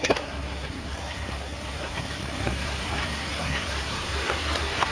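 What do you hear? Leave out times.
Jeep Wrangler crawling slowly over rock and forest debris: the engine runs low and steady under scattered crackles and snaps of twigs and branches breaking under the tyres and brushing along the body.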